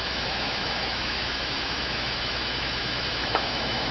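Steady hiss with a low electrical hum, and a faint brief sound about three and a half seconds in.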